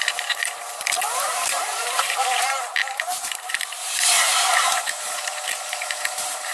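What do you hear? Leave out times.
Workshop handling sounds.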